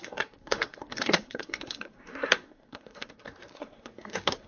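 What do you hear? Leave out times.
Clear plastic toy packaging crinkling and clicking in the hands as a toy starship is worked loose from it.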